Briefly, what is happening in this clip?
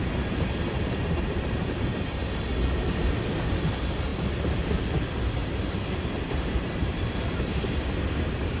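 CN freight train's tank cars and boxcars rolling past: a steady low rumble of steel wheels on rail, with scattered clicks from the wheels.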